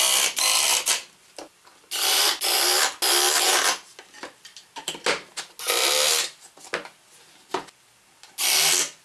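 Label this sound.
cordless drill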